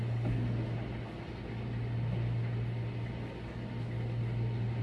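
Steady low hum at one pitch over an even hiss of background noise, with no clear events.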